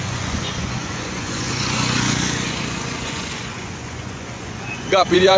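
Street traffic noise, with a motor vehicle passing and swelling loudest around one and a half to two and a half seconds in.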